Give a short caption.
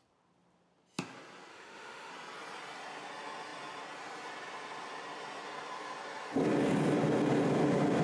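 Homemade propane burner fed at about 20 psi being lit with a hand torch.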